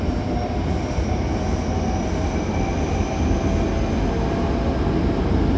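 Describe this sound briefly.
Hankyu electric commuter train accelerating, heard from inside the passenger car.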